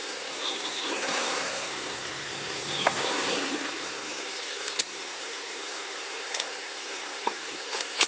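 Steady background hiss with a few faint clicks, then near the end four or five loud, short bursts in quick succession from a power driver spinning a socket onto a bolt of a brush cutter's engine mount.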